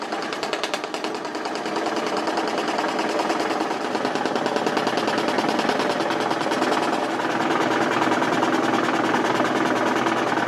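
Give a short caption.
A few scattered knocks and clicks of handling.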